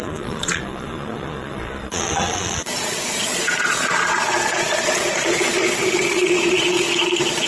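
Thick mango milkshake pouring in a steady stream into a tall glass, splashing as the glass fills. It starts about three seconds in and stops shortly before the end.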